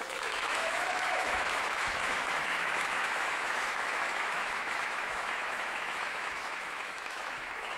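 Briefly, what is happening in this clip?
Audience applauding.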